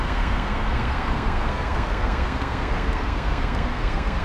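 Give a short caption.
Steady city street traffic: cars driving along a busy road, a constant low rumble with tyre hiss.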